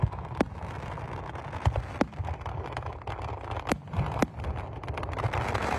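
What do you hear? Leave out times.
Fireworks display, with fan cakes and aerial shells firing.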